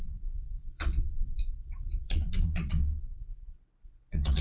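Computer keyboard keystrokes typing into a search box: a few separate clicks, then a quick run of several, over a low steady background hum.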